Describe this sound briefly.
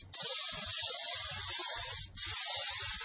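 Compressed-air paint spray gun spraying, a loud steady hiss that stops and starts several times in quick short breaks.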